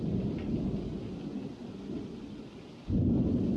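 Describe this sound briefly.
Thunderstorm downpour.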